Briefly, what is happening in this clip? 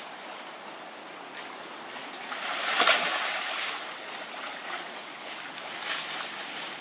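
Macaques jumping from branches into a moat: water splashing and leaves rustling in sudden surges over steady water noise.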